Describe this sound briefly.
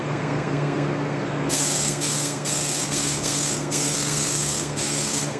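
Gravity-feed paint spray gun hissing in long bursts as the trigger is pulled for each pass of red base coat.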